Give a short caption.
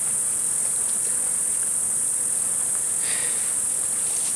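Steady high-pitched insect chorus, an unbroken shrill buzz.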